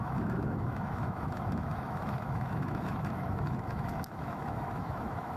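Steady road noise of riding through city traffic, with wind rumbling on the microphone. A single sharp click comes about three and a half seconds in.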